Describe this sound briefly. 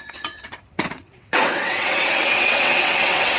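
Hammer blows and metal clinks on a steel motorcycle muffler canister as it is knocked apart.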